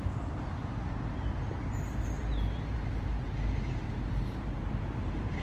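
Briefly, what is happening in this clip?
Steady low rumble of road traffic, with no clear single vehicle passing.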